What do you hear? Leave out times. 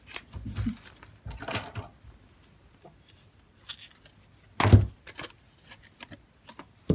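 Temporary tape being peeled off a cardstock die cut.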